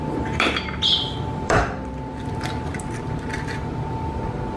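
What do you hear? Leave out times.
Two eggs cracked open into a bowl.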